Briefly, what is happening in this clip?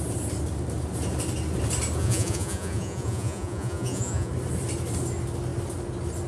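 Bus in motion heard from inside.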